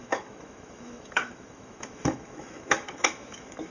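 Sharp plastic clicks and knocks, about six in all spread unevenly across the few seconds, as the battery compartment cover on the back of a Kenner Baby Alive doll is unclipped and handled.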